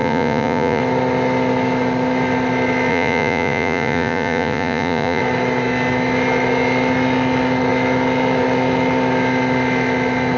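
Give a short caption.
A steady mechanical drone.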